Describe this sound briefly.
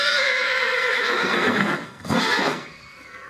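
A horse whinnying loudly.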